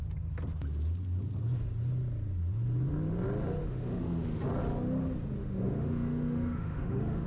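Ford Mustang GT's 4.6 L three-valve V8, heard from inside the cabin, revving hard under throttle as the car pulls away on wet pavement. The revs climb over the first three seconds or so, then are held high and wavering.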